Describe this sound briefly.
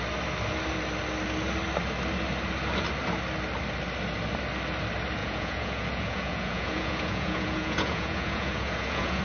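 Komatsu crawler excavator's diesel engine running steadily while it digs soil.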